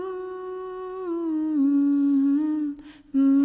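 One voice humming long held notes, unaccompanied. The first note steps down in pitch about one and a half seconds in, breaks off briefly, then a louder held note comes back near the end.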